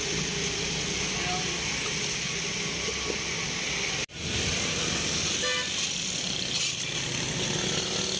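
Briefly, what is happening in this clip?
Steady roadside traffic noise.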